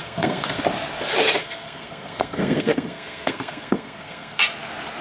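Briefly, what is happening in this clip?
Brass gasoline lighter being handled on a tabletop: a string of sharp metallic clicks, taps and short scrapes as it is turned over and set upright.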